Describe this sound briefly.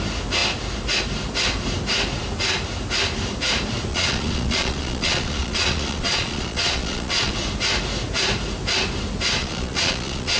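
Kapalabhati breathing.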